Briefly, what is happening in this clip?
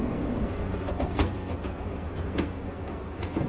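Commercial front-load washer in its spin cycle, running with a steady hum.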